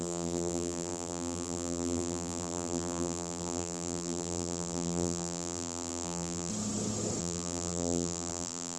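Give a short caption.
Steady high insect trill over a low hum and hiss on an old camcorder tape recording.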